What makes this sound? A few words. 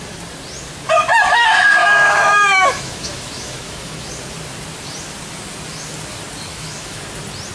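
rooster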